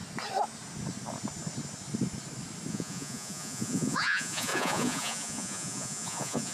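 A child jumps into a backyard inflatable paddling pool about four seconds in: a short high cry, then a splash and the water sloshing for about a second.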